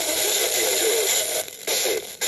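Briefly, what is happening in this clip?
FM radio receiver tuned to 90.7 MHz, pulling in Dream FM from Heraklion, Crete, over sporadic E: steady hiss and static with the station's programme faint underneath.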